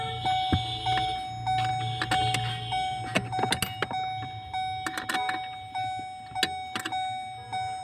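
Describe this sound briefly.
A car's single-note warning chime repeating steadily, with sharp metallic clicks and clinks from a spanner working on the clutch pedal bracket under the dashboard.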